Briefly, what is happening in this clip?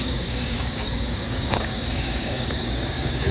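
Steady faint outdoor background noise, an even hiss with no clear pattern.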